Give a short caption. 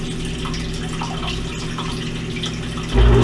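Dishwasher running, heard from inside the tub: its wash pump hums steadily under water sloshing.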